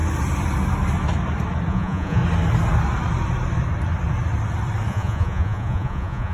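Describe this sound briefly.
Car traffic idling and creeping forward in a queue, a steady low engine rumble heard from inside a car's cabin.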